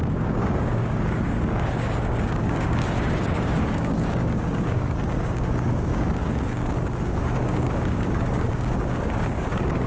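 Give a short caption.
Harley-Davidson Dyna Street Bob's V-twin engine running steadily at highway cruising speed, with heavy wind noise on the microphone.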